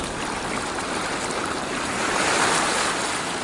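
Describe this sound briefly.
Sea waves washing in slow surges, with wind buffeting the microphone.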